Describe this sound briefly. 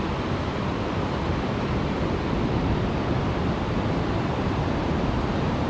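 Ocean surf breaking and washing up the beach, a steady continuous rush, with wind rumbling on the microphone.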